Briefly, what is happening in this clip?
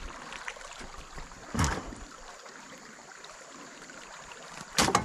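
Steady wash of river water around an aluminium fishing boat.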